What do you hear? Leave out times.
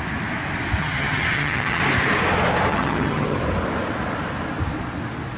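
A motor vehicle passing by.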